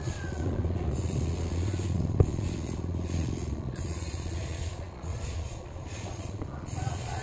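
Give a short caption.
A steady, low mechanical rumble, like a motor or engine running, under a constant high hiss.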